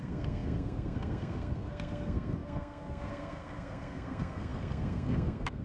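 Wind buffeting the microphone over the faint, steady drone of a Nitro NX 882 bass boat's outboard motor running at speed, which fades out near the end.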